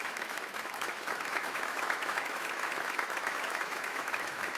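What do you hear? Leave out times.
Congregation and choir applauding, many hands clapping together.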